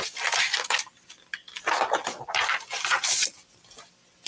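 Paper rustling and scraping as a picture book is handled and a page is turned, in two spells of short rustles.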